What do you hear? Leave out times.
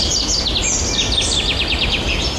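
Many songbirds singing together, overlapping chirps and rapid trills throughout.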